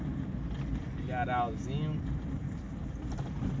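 A car driving on a dirt road, heard from inside the cabin: a steady low rumble of engine and tyres.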